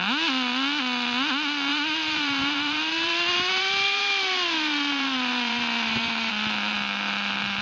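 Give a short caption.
Small two-stroke petrol engine of a large-scale RC Baja buggy running steadily.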